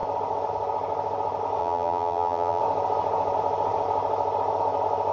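Air-compressor sound of a diesel locomotive, played by the sound decoder of a Trix H0 V140 model locomotive through the model's small loudspeaker. The compressor runs steadily and evenly.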